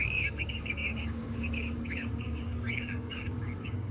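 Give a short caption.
Street ambience: a steady low rumble of road traffic.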